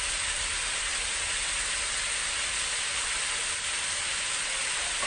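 Ground spice paste frying in hot oil in a wok: a steady, even sizzle.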